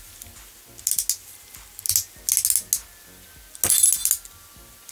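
Ratcheting hex driver clicking in short bursts of rapid clicks, about five times, as it is worked back and forth to drive a grub screw into a differential case and seal in the diff oil.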